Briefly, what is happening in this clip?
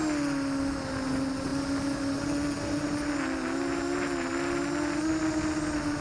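ZMR-250 quadcopter's brushless motors and propellers whining steadily in flight, heard close from the camera mounted on the craft. The pitch wavers slightly as the throttle shifts.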